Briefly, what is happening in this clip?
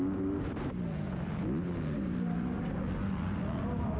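Dirt bike engine revving up and down as the throttle is worked through the corners and straights, its pitch rising and falling over and over.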